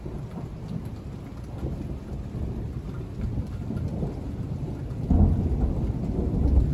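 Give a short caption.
Steady rain falling.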